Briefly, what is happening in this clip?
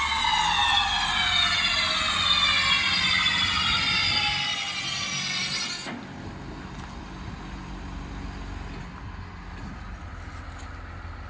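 Demag AC 40 City all-terrain crane's diesel engine running, a steady low rumble under a hiss that carries sweeping whistly tones.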